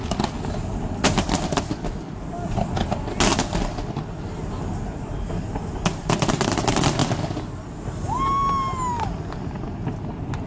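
Aerial fireworks bursting: sharp bangs and crackles in dense clusters a few seconds apart. A short high tone rises and falls about eight seconds in.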